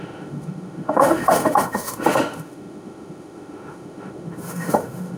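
Dry decarboxylated cannabis being crumbled by hand and dropped into a glass jar. A quick run of light crackles and taps comes about a second in and lasts about a second, with one more faint tap near the end.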